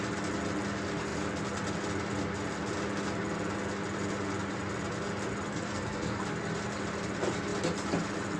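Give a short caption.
Water pouring and gurgling from a large plastic bottle into a funnel on a PVC suction pipe, over a steady mechanical hum.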